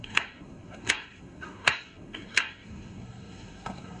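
A ceramic knife chopping bell pepper on a plastic cutting board: four sharp chops about three quarters of a second apart. Near the end come softer knocks as the chopped vegetables are pushed off the board into a pan.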